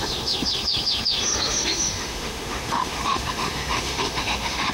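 Black German Shepherd panting rhythmically while heeling, the panting starting about three seconds in. Before that, a bird sings a quick run of high, falling notes.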